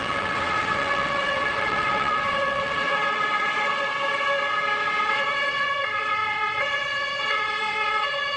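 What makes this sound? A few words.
siren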